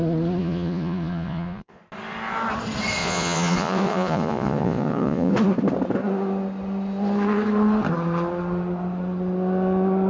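Rally car engines at full effort: first an engine revving up and down hard, then after a cut another rally car's tyres hiss and squeal briefly while its engine pulls steadily, climbing in pitch with one gear change about eight seconds in.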